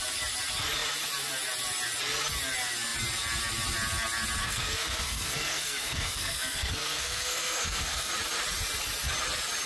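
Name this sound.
angle grinder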